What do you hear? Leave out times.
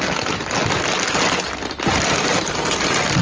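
Clear plastic parts bags crinkling as a hand grabs a heavy bag of kit parts and pulls it out of the box.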